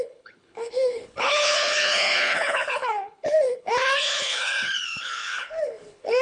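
Toddler crying loudly, wailing in three long, high-pitched bouts with short breaks for breath between them.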